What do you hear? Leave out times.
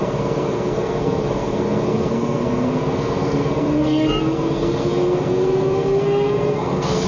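Former Hankyu electric train at a station stop.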